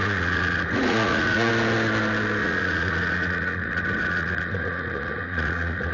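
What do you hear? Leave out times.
Pit bike engine heard from onboard under hard acceleration.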